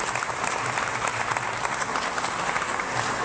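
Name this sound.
audience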